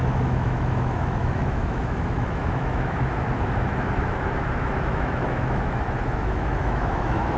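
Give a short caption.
EMD F40PH diesel-electric locomotive approaching at the head of a commuter train.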